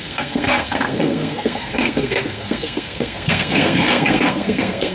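Metal spoon clinking and scraping against the side of an aluminium bucket while stirring a thick mixture: irregular clinks, with a busier run near the end.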